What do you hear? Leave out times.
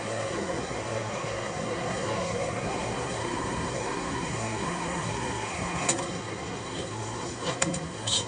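Hydraulic vertical briquetting press compacting copper chips.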